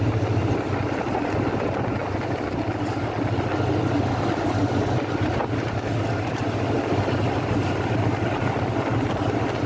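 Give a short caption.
Diesel locomotive D.4532's engine running steadily under power while the train moves, a loud low drone with wind rushing over the microphone.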